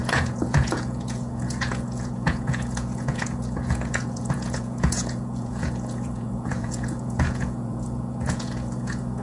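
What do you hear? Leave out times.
A hand mixing flour and water into a wet bread dough in a plastic bowl: soft squishing with scattered taps and scrapes, a few of them louder, over a steady low hum.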